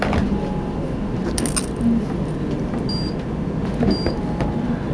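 A small metal charm on a cat's collar jingling briefly, a little over a second in. Two short high beeps follow about a second apart.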